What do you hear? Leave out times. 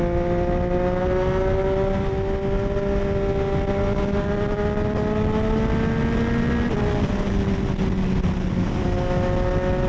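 2022 Yamaha XSR900's 890 cc three-cylinder engine through a Kelpi Shorty aftermarket exhaust, running at a steady pitch while riding, with wind on the helmet microphone.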